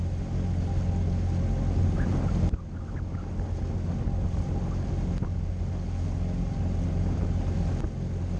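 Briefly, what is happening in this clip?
Suzuki DF20A four-stroke outboard motor running steadily as it drives a small aluminium boat.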